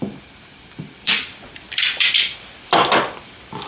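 Kitchenware being handled on a counter: a baking pan being set out and moved, giving a handful of clanks and scrapes, the loudest about three seconds in.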